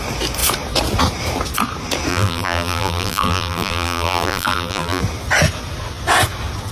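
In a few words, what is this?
dog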